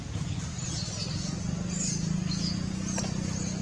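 A handful of short high-pitched animal chirps in the second and third seconds, over a steady low engine-like hum.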